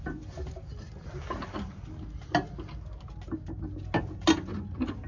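Irregular metallic clicks and knocks of hand tools and a shock absorber's bolts and mounts being handled during a truck's shock replacement, with a few sharper knocks in the second half.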